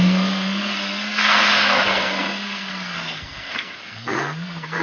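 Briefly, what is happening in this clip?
Small hatchback car driving through deep floodwater on a road.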